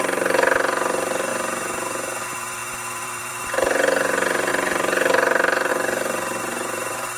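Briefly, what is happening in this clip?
Sherline vertical mill spindle running with a radius-corner square end mill taking light finishing passes along the metal edge of a vise slot.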